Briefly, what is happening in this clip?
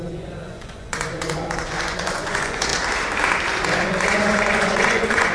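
An announcer speaking over a microphone.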